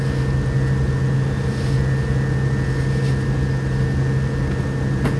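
Steady low hum of room tone with faint higher steady tones above it, and one faint click about five seconds in.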